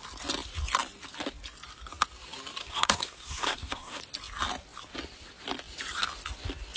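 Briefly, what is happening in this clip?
Icicle ice crunching and cracking: a quick, irregular run of sharp crunches.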